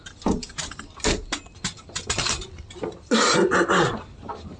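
Phone handling noise: scattered clicks and taps against the microphone as the phone is moved, with one louder noisy burst lasting under a second about three and a half seconds in.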